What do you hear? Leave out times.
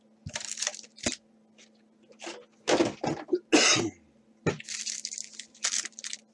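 Packs of 2017 Donruss baseball cards being taken out of their cardboard hobby box and handled: a run of short crinkles, scrapes and taps of wrappers and cardboard.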